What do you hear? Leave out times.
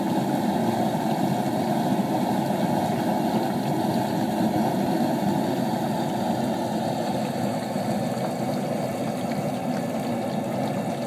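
Propane turkey fryer running: a steady burner noise with the oil bubbling hard around a frying turkey.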